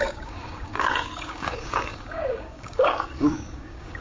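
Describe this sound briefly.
Shallow river water splashing, dripping and trickling in small irregular bursts around a fishing net being checked.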